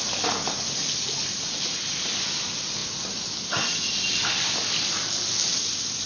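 Water jetting from a hose pipe and splashing onto a wet stone-tiled floor: a steady hiss of spray.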